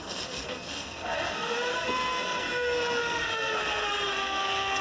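A long horn or whistle blast: a steady pitched tone with several overtones sets in about a second in, then drops to a lower pitch partway through and holds. Before it there is a faint crackling patter.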